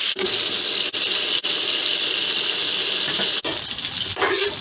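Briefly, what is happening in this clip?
Pork liver pieces sizzling in hot frying oil in a stainless steel pan. The sizzle fades away as the pan is emptied.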